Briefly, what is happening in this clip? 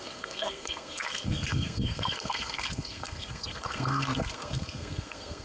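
Wet mud squelching and muddy water sloshing and trickling as hands dig and scoop through shallow riverbed mud, with irregular small splashes and drips.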